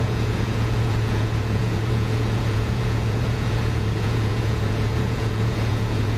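Steady low hum with an even hiss over it from running ship's machinery, unchanging throughout.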